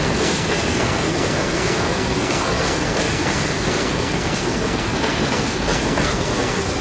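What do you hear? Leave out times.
Empty CSX coal cars rolling past, their steel wheels clattering steadily over the rail joints.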